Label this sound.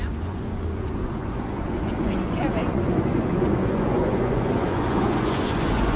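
wind noise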